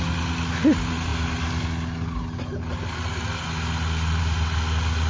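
A small motor running steadily with an even low hum. A short, sharp pitched squeak about a second in is the loudest moment.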